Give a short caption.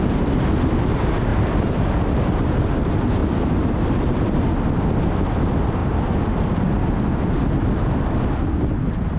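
Steady road noise of a moving car: low tyre and engine rumble mixed with wind noise, even throughout.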